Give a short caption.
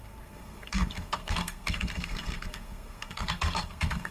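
Computer keyboard typing.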